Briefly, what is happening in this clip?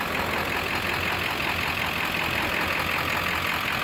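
Ford 7.3 Powerstroke turbo-diesel V8 of a 1996 F-250 idling steadily.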